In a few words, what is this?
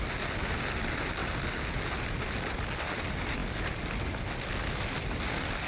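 rustling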